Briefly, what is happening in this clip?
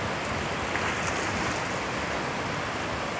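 Ocean surf breaking and washing up a flat sandy beach: a steady rush of white water that swells and eases only slightly.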